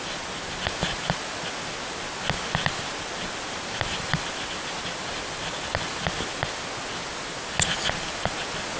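Bicycle rolling along a tarmac road, heard from a handlebar-mounted camera: sharp clicks and knocks in small groups of two or three every second or two over a steady hiss, the loudest about seven and a half seconds in.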